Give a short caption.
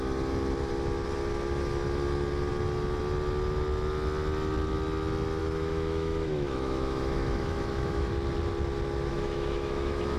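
Motorcycle engine running at riding speed under wind noise.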